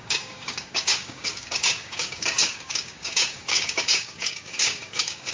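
Metal outdoor park exercise machine worked by a child, its pivots grating in a steady rhythm of nearly three strokes a second.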